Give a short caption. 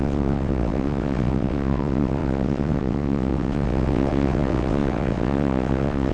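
Jet ski engines running at low speed: a steady low engine hum under an even rushing noise of water and wind.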